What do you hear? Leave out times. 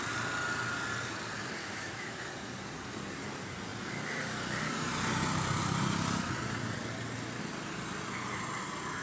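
Street traffic.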